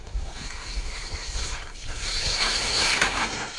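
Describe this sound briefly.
Arrma Kraton EXB RC truck's brushless motor on a 6S battery whining at speed as the truck drives past.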